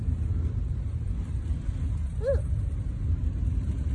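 Car cabin noise while driving: a steady low road and engine rumble. A single brief pitched sound that rises and falls comes about two and a half seconds in.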